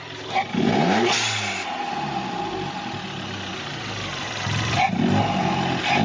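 Turbocharged 1.4 TFSI four-cylinder engine, breathing through an open cone-filter induction kit, revved about half a second in and dropping back, with a short loud rush of air as the revs fall. A steady whistle runs under it, and the engine is blipped again near the end.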